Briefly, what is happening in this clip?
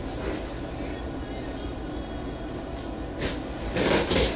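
A cardboard shipping box being opened by hand.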